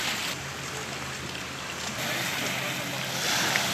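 Outdoor lakeshore ambience: a steady rush of wind and lake water with a faint low hum underneath. The noise changes character abruptly a few times.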